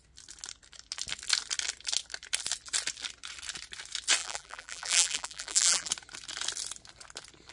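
Foil wrapper of a chocolate bar crinkling and tearing as it is peeled open by hand, in short irregular crackles.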